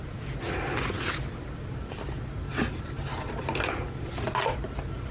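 Paper and stationery being handled at a desk: a soft rustle of paper, then a few light taps and clicks, the sharpest near the end.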